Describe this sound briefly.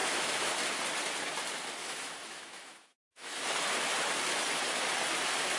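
Steady hiss of heavy rain.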